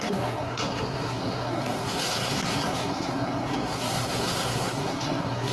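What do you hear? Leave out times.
Spatula stirring and scraping through apple slices in cream sauce in a nonstick skillet.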